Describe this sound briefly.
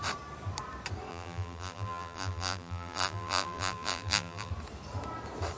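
Metal dip pen nib scratching across textured paper in short, quick scribbling strokes, coming in clusters.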